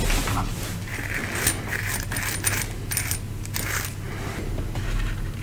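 Light metallic clicks and clinks, a few with a brief high ring, from a metal D-sub connector and soldering tools being handled while wires are soldered to the connector's pins.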